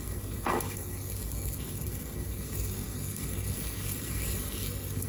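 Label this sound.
frying pan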